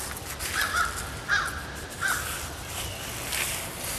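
A crow cawing three times in quick succession, with a faint scrape near the end.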